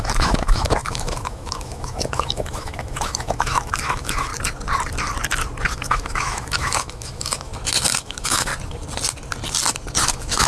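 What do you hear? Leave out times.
A corgi chewing and crunching food taken from a hand.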